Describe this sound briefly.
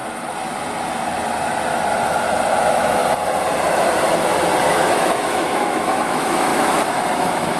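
2003 Bobcat S185 skid steer's Kubota 2.0 L four-cylinder diesel running steadily, loud, with a steady whine over the engine noise.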